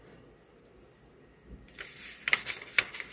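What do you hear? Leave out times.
A page of a glossy magazine turned by hand.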